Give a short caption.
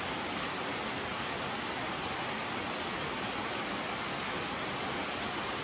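Steady rain falling on forest leaves and branches: a loud, even hiss that never lets up.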